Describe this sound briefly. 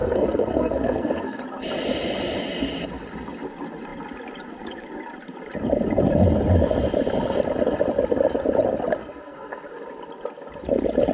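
Scuba diver breathing through an open-circuit regulator underwater. Each breath is a short hiss on the inhale.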